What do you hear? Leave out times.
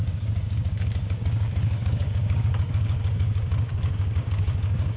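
Harley-Davidson Sportster's air-cooled V-twin rolling up slowly and idling with a loud, pulsing low rumble.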